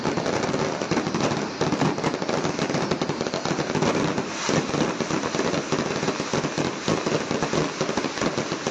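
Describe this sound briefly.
Aerial fireworks going off in a dense, continuous barrage: overlapping bangs and crackling with no pause.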